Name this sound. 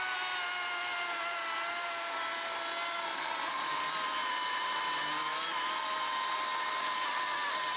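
chainsaw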